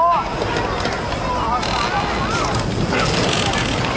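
A woman's voice ends a word at the start, then a steady outdoor background hiss fills the pause, with faint distant voice-like sounds in it.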